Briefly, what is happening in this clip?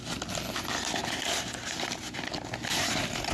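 Cardboard box being torn and pried open by hand: irregular crackling, tearing and scraping of the cardboard, with many small sharp clicks.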